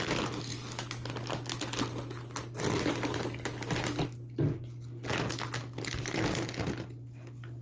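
Plastic snack bag crinkling in several bursts as it is handled and reached into.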